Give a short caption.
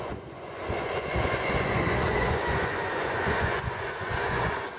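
RegioJet passenger train hauled by a Bombardier Traxx electric locomotive passing through the station at speed, its coaches rumbling and clattering over the rails.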